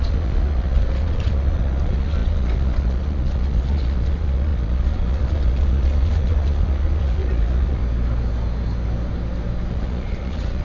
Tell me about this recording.
Metro ride from Hauptbahnhof to Schottenring. recorded with Soundman OKM + Sony D100, sound posted by Katarzyna Trzeciak